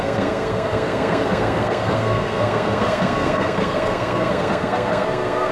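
Keikyu electric train running past at a level crossing, its wheels clicking over the rail joints, with steady humming tones beneath.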